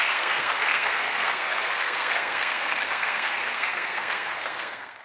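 Audience applauding steadily, a dense patter of many hands clapping, which fades out near the end.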